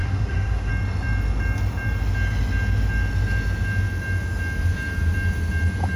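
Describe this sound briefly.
Huron and Eastern Railway diesel locomotives hauling a freight train as they approach slowly, with a steady low engine rumble.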